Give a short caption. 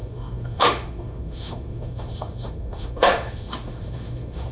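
Plastic parts of a swivel bassinet clicking and knocking as they are handled and fitted: three sharp, loud clicks, with lighter ticks between, over a low steady hum.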